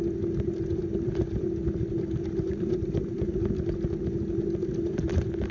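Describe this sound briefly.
Motorized wheelchair running fast along a road: a steady drive-motor whine over rumble from the wheels and wind on the microphone.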